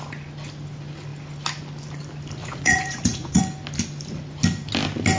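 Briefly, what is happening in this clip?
Metal fork clinking and scraping against a ceramic bowl while twirling spaghetti in tomato sauce, with chewing in between. Sharp clinks come scattered throughout.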